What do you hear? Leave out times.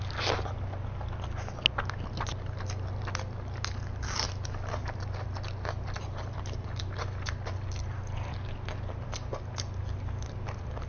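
Close-miked eating of rice and mutton curry by hand: wet chewing and mouth clicks, with a few louder mouth noises spread through. A steady low hum runs underneath.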